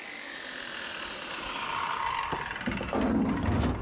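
Circular saw blade coasting down after a cut through aluminium downspout, its whine falling steadily in pitch. Then a few knocks and two loud clunks as the saw is set down in a utility vehicle's cargo bed.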